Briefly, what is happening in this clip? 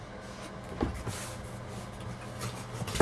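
Cardboard shipping box being handled and opened: irregular knocks, taps and clicks against the cardboard, with a few longer scraping, rustling passes, over a steady low hum.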